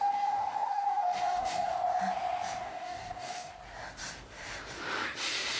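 A single high tone held for about three and a half seconds, stepping slightly lower about half a second in, then soft breathing.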